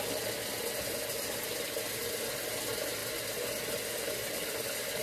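Steady background hum with no distinct events.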